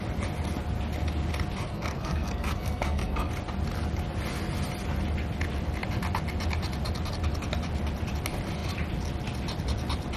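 Small scissors cutting through folded drawing paper: a run of faint, crisp snips and paper crackles, a few sharper ones near the end.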